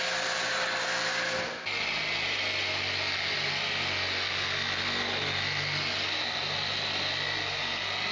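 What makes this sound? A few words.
car polisher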